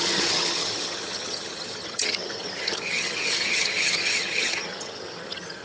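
A spinning-rod cast: braided line hissing off the reel spool for about two seconds, then a single sharp click. After it the spinning reel winds in with a soft whirring.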